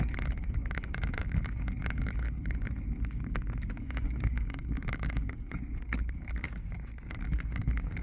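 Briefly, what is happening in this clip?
Mountain bike ridden fast over a dirt singletrack: a steady low rumble of tyres and wind buffeting the microphone, with constant rattling and clattering as the bike runs over roots, stones and leaves.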